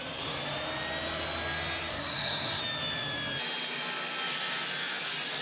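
Benchtop table saw switching on and running under load, its high motor whine sagging slightly as the blade rips along a long board. The sound changes abruptly about three and a half seconds in.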